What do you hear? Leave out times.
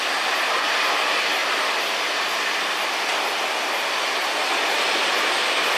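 Boeing 737-800's CFM56-7B jet engines at taxi power: a steady, even rushing hiss that holds level throughout.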